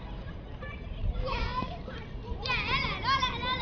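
Children shouting and calling to one another while they play, with a short high call about one and a half seconds in and a run of high, rising and falling calls in the second half.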